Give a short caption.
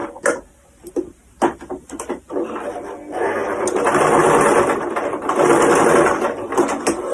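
Small electric household sewing machine stitching fabric.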